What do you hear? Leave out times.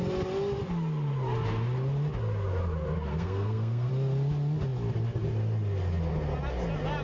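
Turbocharged VW AP four-cylinder engine of a Chevette drift car, heard from inside the cabin, revved hard with its pitch climbing and falling again and again as the throttle is worked.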